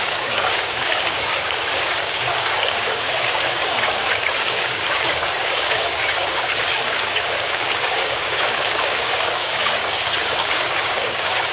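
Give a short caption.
Steady running-water sound like a flowing stream, an even trickling rush with no breaks. It is the background bed of a subliminal audio program.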